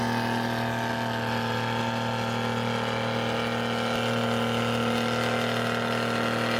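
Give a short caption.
Vintage Oliver tractor engine at a tractor pull.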